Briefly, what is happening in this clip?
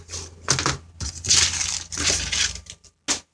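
Thin cardboard candy boxes being handled on a plastic-covered craft mat.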